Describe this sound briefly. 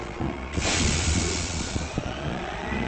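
Front-load garbage truck lifting a steel dumpster on its forks.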